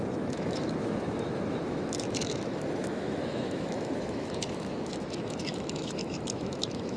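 Light crunching and scattered clicks of seashells and coarse shell-laden sand, a few around two and a half seconds in and more in the latter half, over a steady rush of wind and surf.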